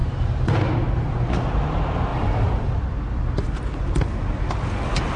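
A football thumping against a player's feet and body as it is controlled and juggled: one sharp hit about half a second in, then several lighter touches later on, over a low steady hum.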